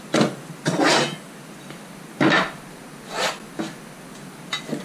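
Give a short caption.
Hand work on a plywood sheet with a tape measure, pencil and speed square: scattered sharp clicks and knocks with short stretches of rubbing and scraping on the wood.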